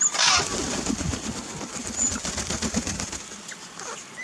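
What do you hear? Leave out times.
Birds at a backyard feeding area: wings flapping in loud bursts several times, over frequent short high chirps and a few downward-sliding whistled calls.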